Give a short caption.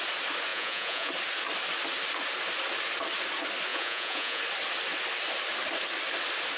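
Light rain: a steady hiss with many small scattered ticks of drops.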